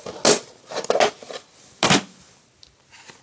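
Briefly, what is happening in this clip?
Plastic DVD cases being handled: a string of short, sharp clicks and clacks as a case is opened or shut, picked up and set down on a wooden floor, with quiet gaps between them.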